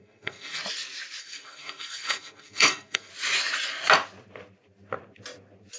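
A thin plywood carving block being slid and turned on its board: a scraping rub of wood on the surface, then two sharp knocks about a second apart as the block is lifted and set back down.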